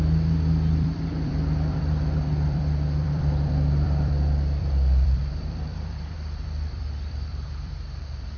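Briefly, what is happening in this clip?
Steady high-pitched chorus of crickets and other insects.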